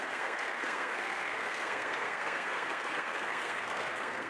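An audience clapping, a steady, dense round of applause.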